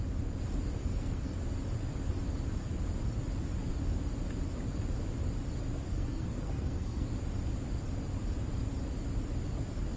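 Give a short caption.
Steady low rush of water pouring through a dam spillway.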